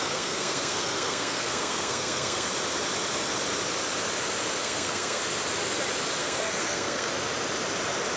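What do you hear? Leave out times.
Large waterfall plunging through a narrow rock gorge: a loud, steady rush of falling water.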